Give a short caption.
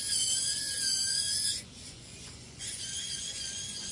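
Dental lab micromotor handpiece with an acrylic bur grinding excess acrylic off a lower special tray: a high-pitched whine that runs in spells, stopping briefly several times.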